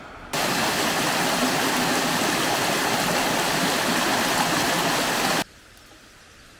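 Water rushing steadily down a small stream channel. It starts suddenly about half a second in and cuts off abruptly about five and a half seconds in, leaving only a faint, quiet background.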